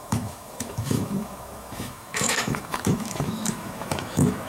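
Plastic K'nex pieces being handled and fitted together: light, scattered clicks and rattles, with one louder click about four seconds in.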